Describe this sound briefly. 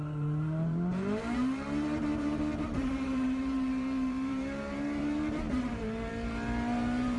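Honda VTEC four-cylinder engines at full throttle in several cut-together clips, the engine note rising through each gear and dropping at every shift.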